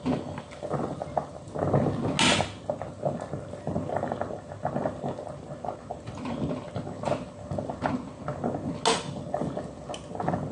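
Metal spoon stirring and scraping in an aluminium pot of water with beef skin, making irregular small clatters and splashes. Two sharp clinks of metal against the pot, about two and a half seconds in and again at about nine seconds.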